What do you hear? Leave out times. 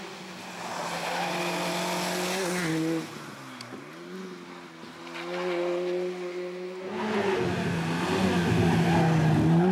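Peugeot 106 racing car's four-cylinder engine revving hard through hairpins, its pitch climbing under acceleration and falling back at lifts and gear changes. Several passes cut together.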